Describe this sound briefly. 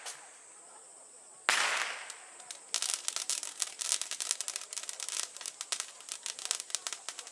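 Firecrackers going off.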